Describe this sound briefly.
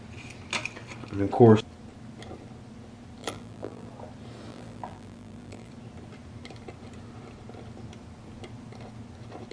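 Hand tools and small parts being handled on a wooden workbench.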